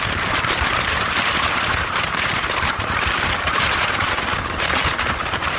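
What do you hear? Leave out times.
Steady rushing noise of a motorcycle on the move: wind over the microphone with the vehicle's running noise underneath, unchanging throughout.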